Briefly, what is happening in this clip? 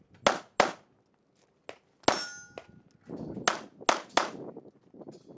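Handgun shots fired through a practical-shooting course of fire.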